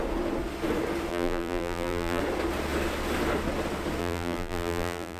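Heavy equipment plowing snow: a steady diesel engine drone under a loud, rough rush of the blade pushing snow across asphalt. The noise starts and stops abruptly.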